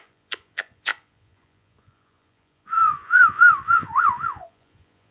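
A few short sharp clicks, then, about two and a half seconds in, a whistled phrase that warbles up and down about five times and drops in pitch at the end.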